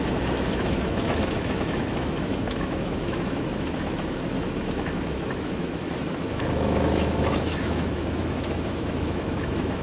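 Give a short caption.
Nissan Navara crew-cab pickup driving on a snow-covered road, heard from inside the cab: a steady engine drone with tyre and road rumble that eases off gradually.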